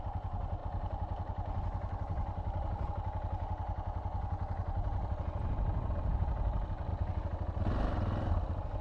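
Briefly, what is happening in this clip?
Yamaha XT660's single-cylinder four-stroke engine running steadily at low revs as the motorcycle is ridden slowly.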